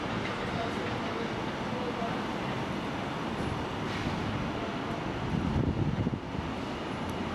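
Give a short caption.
R160 subway train pulling out of an elevated station and accelerating away, its wheels rumbling and clattering on the rails. Short high whining tones sound as it gets up to speed.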